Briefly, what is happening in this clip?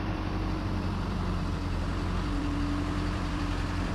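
John Deere 310EK loader backhoe's diesel engine running steadily with a deep, even hum.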